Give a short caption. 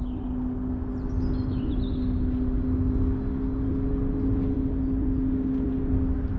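Car engine and tyre noise while driving.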